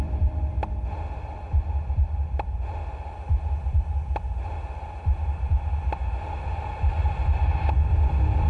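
Dubbed soundtrack of uneven low pulses, with a faint sharp click about every two seconds.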